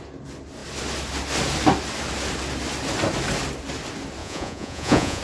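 A plastic shopping bag of balloon packets crinkling and rustling as it is handled, with a few small clicks and knocks.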